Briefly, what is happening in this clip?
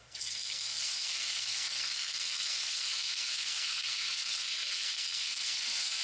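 Braised adobo chicken pieces frying in hot oil in a stainless steel pan.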